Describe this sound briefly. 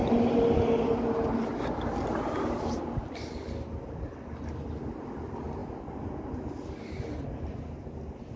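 Outdoor traffic noise: a vehicle passing.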